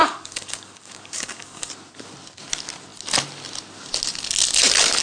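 Trading cards and their packaging handled on a table: soft clicks and rustles, then a louder crinkling, tearing rustle about four seconds in.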